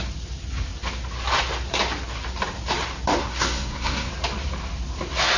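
Powdered cheese being shaken out of torn-open mac and cheese packets: the packets crinkle and the powder patters, with a few light taps.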